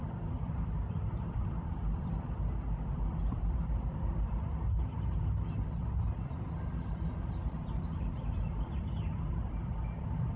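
Outdoor ambience: a steady low rumble, with faint high chirps between about five and a half and eight and a half seconds in.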